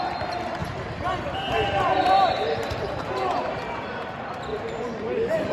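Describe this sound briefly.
Indoor volleyball play in a large echoing gym: players and spectators calling out and chattering, the ball being struck, and short high squeaks of sneakers on the court floor recurring throughout.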